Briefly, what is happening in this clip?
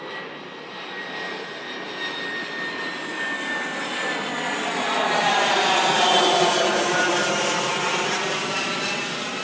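A twin-engine jet airliner flying low overhead.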